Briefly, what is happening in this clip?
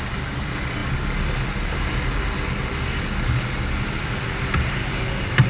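OO gauge model diesel multiple unit running on the layout: a steady low rumble.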